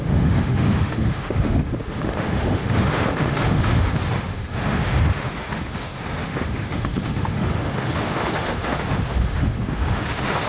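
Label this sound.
wind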